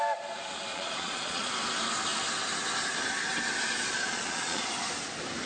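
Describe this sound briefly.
Steam locomotive 71000 Duke of Gloucester running slowly through the station with a steady hiss of steam.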